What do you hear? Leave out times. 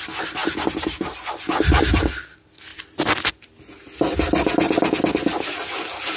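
A damp cloth scrubbed hard back and forth over a plastic PVC windowsill to rub off ingrained dirt.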